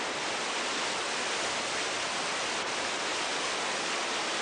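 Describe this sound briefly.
Whitewater rapids rushing in a steady, unbroken roar of churning water.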